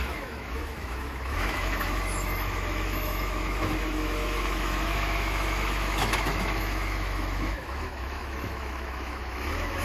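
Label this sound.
garbage truck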